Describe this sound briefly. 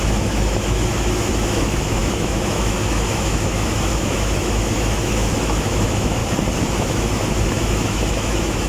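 Boat engine running steadily with a low throb, under the rushing of water churned up in the propeller wake and wind buffeting the microphone.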